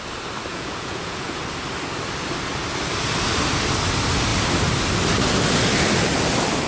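Sea waves washing onto the beach with wind, one surge swelling over a few seconds and falling away near the end.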